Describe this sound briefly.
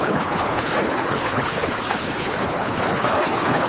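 Sea surf breaking and washing up a sandy beach.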